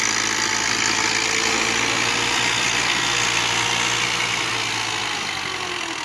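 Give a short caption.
Ghazi tractor's diesel engine running steadily while its front blade pushes soil.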